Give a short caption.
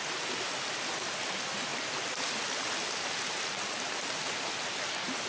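Shallow woodland stream running over stones: a steady rush of water.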